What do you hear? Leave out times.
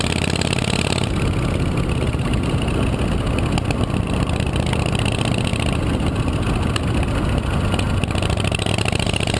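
Chopper motorcycle engine running steadily and loudly, mixed with a constant rush of noise.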